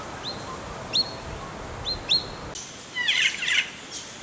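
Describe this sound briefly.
Brown treecreeper giving sharp single high calls.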